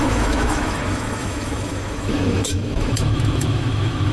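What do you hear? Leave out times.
Camper van gas hob being lit.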